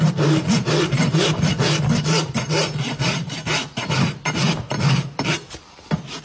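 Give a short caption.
Farrier's rasp scraping across a horse's hoof.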